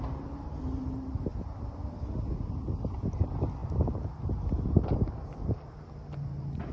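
Footsteps on asphalt and phone handling knocks at an irregular pace, with wind rumbling on the microphone.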